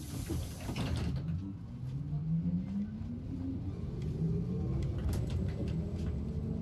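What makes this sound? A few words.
trolleybus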